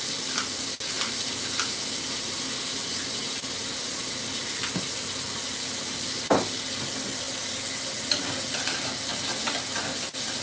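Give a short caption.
Rice being stirred in a stainless steel pot on a gas stove: light scattered clicks and scrapes of the spoon against the pot over a steady hiss from the cooking, with a few louder knocks.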